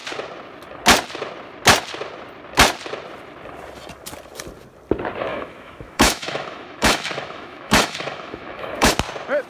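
Rifle fired in single, deliberate shots, about one a second: four shots, a pause of about three seconds, then four more. Each shot trails off in a decaying echo.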